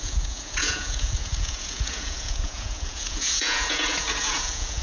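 A knife cutting the tail off a skinned wild rabbit carcass on a log, with two short sharp sounds, about a second in and halfway through, the second the louder, over a low rumble.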